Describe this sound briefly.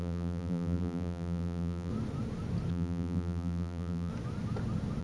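Rolling thunder from a supercell thunderstorm, rumbling in several long swells over steady rain.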